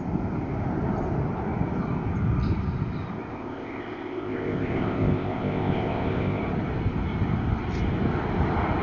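Airbus A330-300 with Rolls-Royce Trent 700 jet engines on landing approach: a steady low jet rumble.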